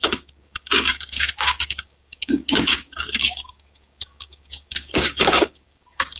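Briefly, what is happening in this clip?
Irregular light clicks, taps and rustling of a TV power-supply circuit board and its wires being handled and set back into the opened TV's chassis.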